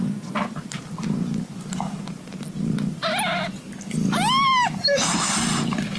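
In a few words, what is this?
kitten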